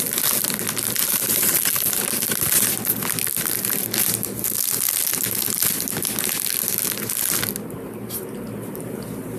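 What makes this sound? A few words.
plastic wrapper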